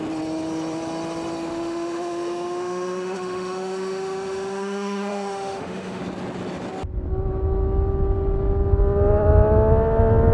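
Sport motorcycle engine heard from the rider's own bike, pulling steadily with its pitch slowly rising. In the second half low wind rumble joins it, the engine climbs higher and louder, and its pitch drops near the end.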